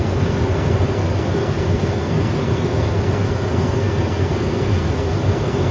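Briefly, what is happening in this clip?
Steady cockpit noise of an Airbus A320 full flight simulator, the simulated aircraft's engine and airflow sound on approach.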